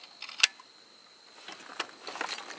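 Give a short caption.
Insects trilling steadily at one high pitch.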